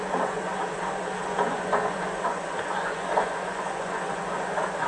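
The projected 16mm film's soundtrack playing back in the room, with no dialogue: a steady low hum under faint, irregular knocks.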